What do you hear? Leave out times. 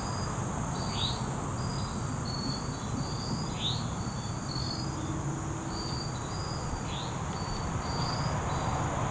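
Evening insect chorus of crickets.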